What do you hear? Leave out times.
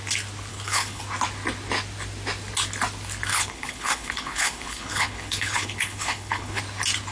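A person chewing spicy strips of food with the mouth open, with many quick wet clicks and lip smacks at an irregular pace.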